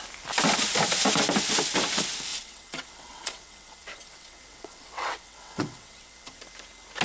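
Handling noises at a helicopter's side cargo compartment: a burst of rustling and clattering about half a second in as bags are handled and loaded, then a few separate sharp clicks and knocks, the loudest near the end.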